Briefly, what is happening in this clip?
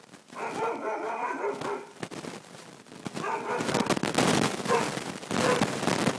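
Dobermann puppy giving drawn-out, howling barks: a short one.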